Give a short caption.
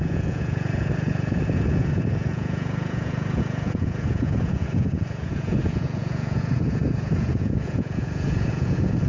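Motorcycle engine running steadily at low speed while riding along, a continuous low rumble.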